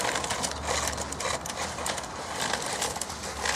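Remote-control toy car driving over rough concrete, its small electric motor running and its wheels grinding along, starting a moment in.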